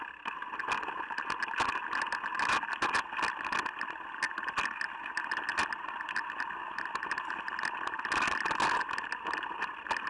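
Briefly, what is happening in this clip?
Mountain bike descending a rough dirt trail. A steady buzz from its drivetrain runs throughout, with constant rattling and knocking from the bike over the bumpy ground.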